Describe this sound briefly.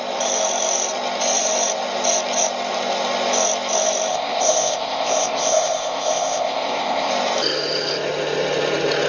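JET JWL-1443 wood lathe running while wood is worked on the spinning piece.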